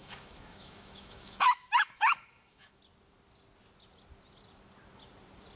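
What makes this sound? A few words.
dog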